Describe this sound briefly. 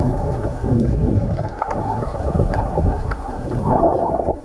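Muffled rumble and gurgle of seawater moving around a GoPro Hero 5 held underwater, with small clicks and bubbling sounds scattered through it.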